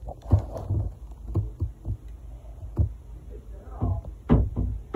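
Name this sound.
knocks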